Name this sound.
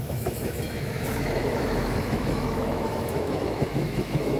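crossing bell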